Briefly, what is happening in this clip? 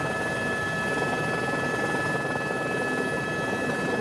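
Helicopter running, heard from inside its cabin: a loud, steady rumble of rotor and engine with several steady high whines on top.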